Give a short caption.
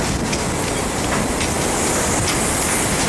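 Loaded gravel hopper wagons of a freight train rolling past, the wheels clicking over the rail joints.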